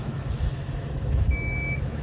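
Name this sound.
garbage truck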